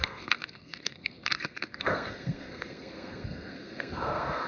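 Plastic bait packet of imitation maggots crinkling and crackling in the hands, a quick run of small crackles. About two seconds in this gives way to a steady outdoor hiss.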